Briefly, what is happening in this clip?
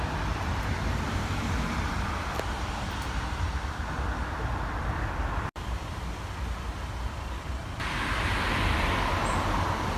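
Steady road traffic noise with a low rumble underneath.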